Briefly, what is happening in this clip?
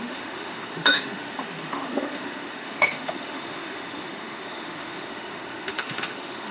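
Fish soup at a rolling boil in a shallow pan on a gas stove, a steady bubbling hiss. A handful of sharp metal clinks from spoons against bowls and the pan break through it.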